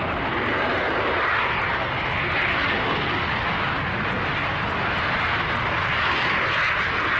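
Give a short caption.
JASDF F-4EJ Kai Phantom taking off, its twin J79 turbojets running at takeoff power through the roll, liftoff and climb-out.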